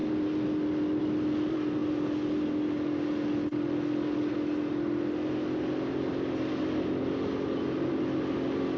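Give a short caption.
Boat engine running steadily under way, heard from on board as a continuous drone.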